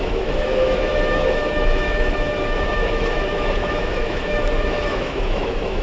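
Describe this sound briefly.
Steam locomotive whistle blowing long blasts, several tones sounding together.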